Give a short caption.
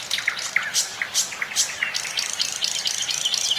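Small songbirds chirping and singing, with many fast repeated trills.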